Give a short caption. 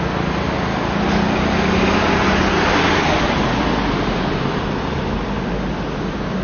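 Steady outdoor engine rumble and hiss.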